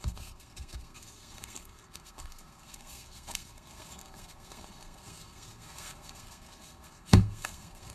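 Gloved hands rubbing oil into a candle on a metal tray: quiet rubbing and handling noises with small clicks, and one sharp knock about seven seconds in.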